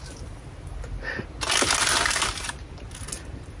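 Small seeds rattling out of a paper seed packet as it is shaken over a plastic tub, a quick run of fine dry clicks lasting about a second, near the middle.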